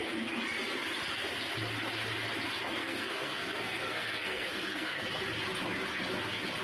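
Steady sizzle of food frying in hot oil in a pan, with faint scattered crackles.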